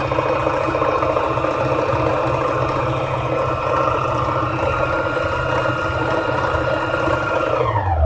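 Needle-felting machine running steadily as wool is punched under its needles, then slowing with a falling pitch and stopping near the end.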